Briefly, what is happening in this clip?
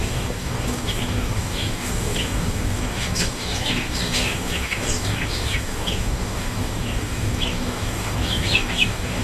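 Background birdsong: many small birds chirping and twittering.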